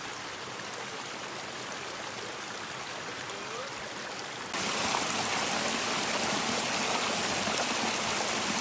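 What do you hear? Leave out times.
Steady rushing of a stream.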